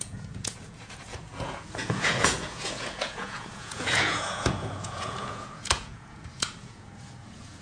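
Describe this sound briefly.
Plastic tablet case being handled on a hard table: scattered clicks, taps and light scrapes.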